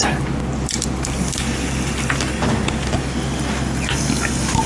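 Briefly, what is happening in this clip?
Sparkling water poured from plastic bottles into glasses, with scattered clicks and taps of bottles and glassware.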